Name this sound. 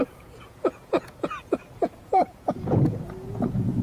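laughter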